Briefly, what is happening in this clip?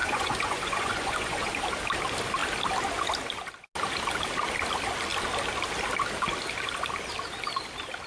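Shallow river water babbling and trickling over rocks, a steady splashing flow.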